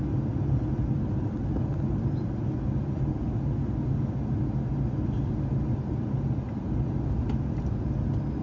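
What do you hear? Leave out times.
Cabin noise of an Airbus A220-300 taxiing: a steady low rumble from its Pratt & Whitney PW1500G geared turbofans at taxi power, with faint steady engine tones over it, heard from a window seat inside the cabin.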